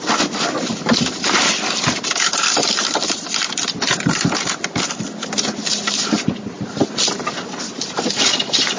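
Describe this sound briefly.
Soft rustling and small clicks of silk pongee kimono cloth and a paper pattern being handled and laid out.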